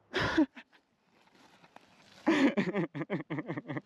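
A man's voice: a short vocal sound, then about two and a half seconds in a run of quick, chopped laughter.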